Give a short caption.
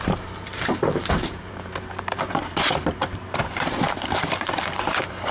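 A 2020 Panini Legacy Football hobby box being torn open and its foil card packs handled, crinkling and tearing in bursts of crackly rustling.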